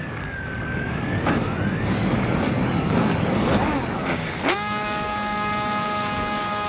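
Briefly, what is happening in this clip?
Onboard sound of a homemade RC plane in flight: wind rush with a wavering motor-and-propeller whine and a few sharp clicks.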